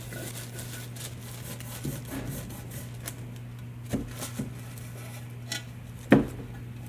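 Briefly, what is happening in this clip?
Cloth rag rubbing over a painted ceramic bisque piece, wiping back wet paint, with soft scuffing throughout.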